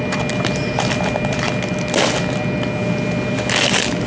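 Handling noises from packaged items: a sharp tap about two seconds in and a short rustle of plastic packaging near the end, with a few light clicks, over a faint steady background whine.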